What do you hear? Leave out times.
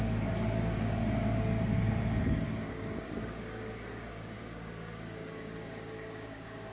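Kärcher KMR 1700 D ride-on sweeper's Kubota D722 three-cylinder diesel engine running steadily as the machine drives.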